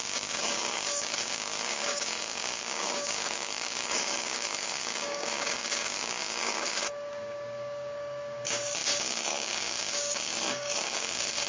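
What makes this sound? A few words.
MIG welder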